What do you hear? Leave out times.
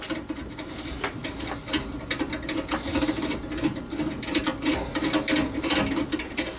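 Screwdriver turning out a small screw and small metal parts clicking and rattling as a gas furnace's flame rod is unfastened and worked free of its sheet-metal burner bracket.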